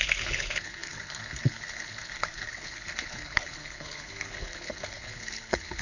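Underwater ambience picked up by a camera in its housing: a steady crackle of scattered sharp clicks over a hiss, with a brief loud thump just before the end.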